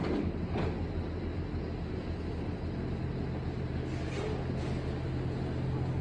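MV Ali Cat catamaran ferry's engines running with a steady low drone as the vessel comes alongside the pier. Two loud knocks about half a second apart near the start, and a fainter one a little after the middle.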